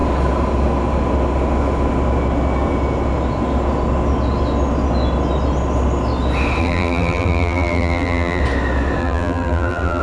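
Coupled 223-5000 and 5000 series electric trains standing at the platform, their on-board equipment giving a steady low hum with a thin high tone. About two-thirds of the way in a whine slides steadily down in pitch, and near the end a sudden loud hiss breaks in as the two sets are being uncoupled.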